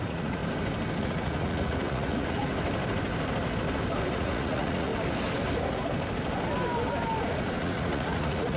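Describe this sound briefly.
Wright StreetLite DF single-deck bus running close by.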